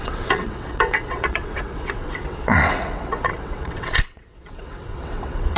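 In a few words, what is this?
bike rack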